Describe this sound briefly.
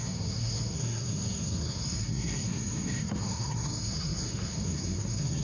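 Steady, high-pitched drone of an insect chorus over a low background rumble.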